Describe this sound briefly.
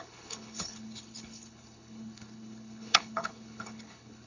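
Hard plastic clicks and knocks from handling and fitting parts of an upright vacuum's plastic base.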